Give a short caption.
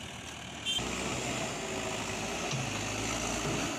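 Diesel engine of a Manitou backhoe loader running steadily while it works, its note shifting a few times, with occasional knocks.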